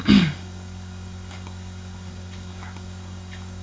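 A short vocal sound right at the start, then a few faint computer mouse clicks over a steady electrical hum.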